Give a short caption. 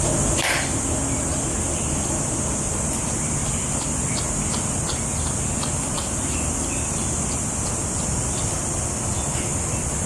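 A brush combing through a dog's thick curly white coat in faint scratchy strokes, over a steady high-pitched hiss.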